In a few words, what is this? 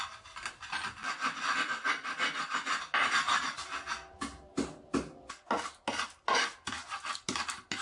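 mortar and pestle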